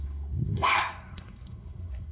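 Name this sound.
animal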